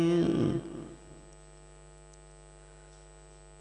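A man's long held chanted note of Quran recitation breaks off about half a second in and dies away in reverberation, leaving a faint steady electrical mains hum through the microphone's sound system.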